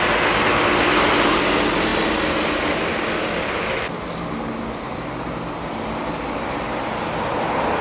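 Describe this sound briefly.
City street traffic: buses and cars driving past, with steady engine hum and road noise.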